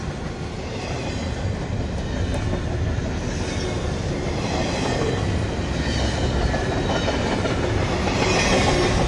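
Double-stack intermodal freight train's well cars rolling past close by: a continuous rumble of steel wheels on the rails, growing slightly louder toward the end.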